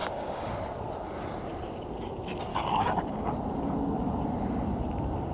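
Airbus A319's twin jet engines at takeoff thrust, heard from a distance as a low rumble that grows louder about two and a half seconds in as the airliner lifts off and climbs. A short higher-pitched sound stands out briefly near the middle.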